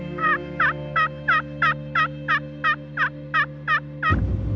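Turkey pot call (friction call) worked with a wooden striker, making a run of about a dozen hen-turkey yelps, roughly three a second. The yelps stop near the end, and a low rumble comes in suddenly.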